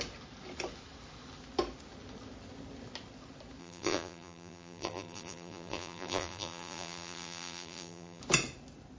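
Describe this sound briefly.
Fork and spatula clicking and scraping against the hot nonstick plates of an electric waffle iron as a cooked omelet is pried loose and lifted out, with a faint sizzle.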